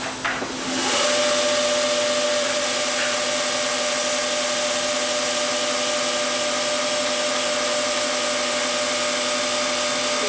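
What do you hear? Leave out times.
Saw unit of an automatic lumber-package cross-cutting line running and cutting through a stacked package of boards.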